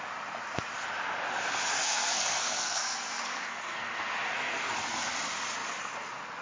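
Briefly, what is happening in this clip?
Street traffic passing, the noise of tyres and engines on the road swelling and fading as vehicles go by.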